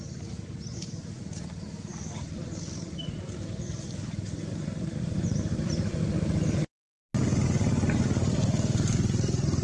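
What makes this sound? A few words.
engine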